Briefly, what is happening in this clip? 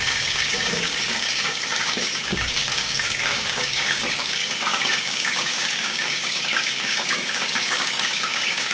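Steady hiss with fine crackling from pans heating on the stove.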